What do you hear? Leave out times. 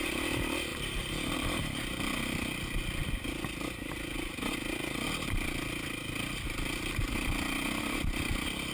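Enduro motorcycle engine running and revving up and down while riding a rough dirt trail, with scattered knocks and rattles from the bike going over bumps, heard from a camera mounted on the bike.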